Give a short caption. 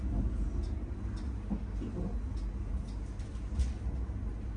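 Steady low rumble of a vehicle in motion, with faint clicks and rattles over it.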